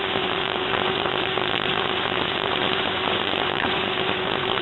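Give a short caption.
Steady electrical hum with hiss and a few faint clicks, the background noise of an old camcorder's soundtrack.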